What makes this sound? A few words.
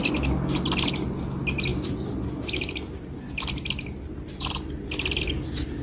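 owl chick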